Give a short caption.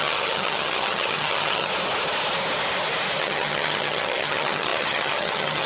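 Rolls-Royce Derwent 8 centrifugal-flow turbojet running, a loud, steady, even rush of jet noise.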